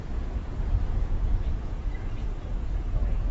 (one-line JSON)
{"title": "Seahouses breakwater, UK - Foghorn ... Seahouses ...", "date": "2017-09-26 13:40:00", "description": "Foghorn ... Seahouses ... air powered device ... open lavalier mics clipped on T bar fastened to mini tripod ...", "latitude": "55.58", "longitude": "-1.65", "timezone": "Europe/London"}